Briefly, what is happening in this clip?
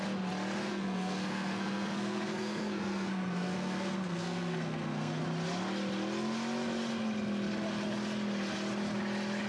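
Car engine held at high revs through a burnout, its pitch rising and falling again and again as the throttle is worked, over the rushing noise of spinning tyres.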